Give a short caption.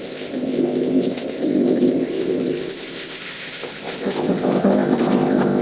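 Steady heavy rain hissing, with rolling thunder rumbling in several long swells.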